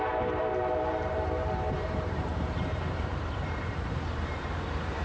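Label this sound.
train horn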